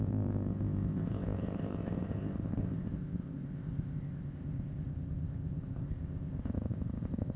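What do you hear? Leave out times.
Triumph Scrambler 1200 XC's 1200 cc parallel-twin engine running at low revs as the bike rolls slowly through an underground car park.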